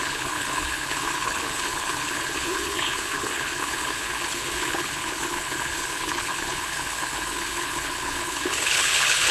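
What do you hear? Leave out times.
Chopped vegetables with ground pork cooking in a covered wok, a steady low sizzling and bubbling under the metal lid.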